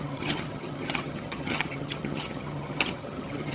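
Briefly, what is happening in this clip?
A person chewing crunchy food close to the microphone.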